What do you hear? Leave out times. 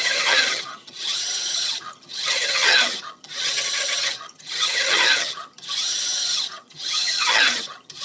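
RCA-10 corrosion scanner's drive motor moving the ultrasonic probe carriage along its rail over a steel pipe during a scan.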